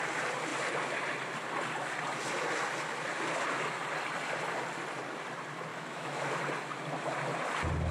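Small lake waves washing onto a sandy beach, a steady wash that swells and eases. Near the end a low rumble of wind on the microphone comes in.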